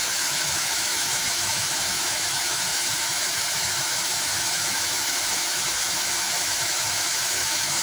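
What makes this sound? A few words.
hiss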